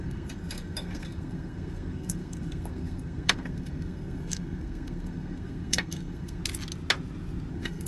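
Scattered small metallic clicks and clinks of brass air fittings and a coiled air hose being handled and connected, over a steady low engine hum.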